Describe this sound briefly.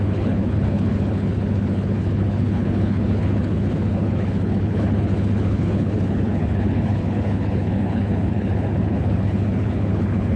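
Propeller biplane's engine droning steadily in flight, heard from inside the passenger cabin: a constant low hum with a rushing noise over it.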